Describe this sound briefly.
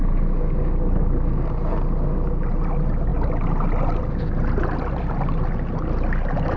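Water splashing and sloshing close against a boat's hull, a steady wash with many small sharp splashes, as a large speared amberjack thrashes on a line beside the boat.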